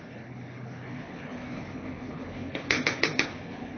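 A wooden spoon stirring a thick, pasty cocoa and pomegranate mixture in a glass bowl, a soft scraping, with a quick run of about five sharp knocks of the spoon against the bowl about three seconds in.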